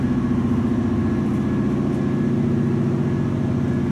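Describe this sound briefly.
Vintage Otis freight traction elevator's machine running as the car travels: a loud, steady motor hum with a faint higher whine over it.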